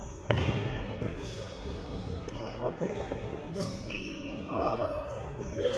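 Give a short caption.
Indistinct voices with frequent knocks and short clinks throughout, in a busy room.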